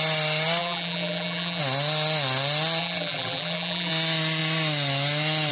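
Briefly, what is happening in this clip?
Husqvarna 395 XP two-stroke chainsaw cutting through a trembesi (rain tree) trunk.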